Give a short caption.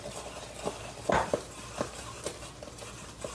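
Wooden spoon stirring banana bread batter in a glass mixing bowl.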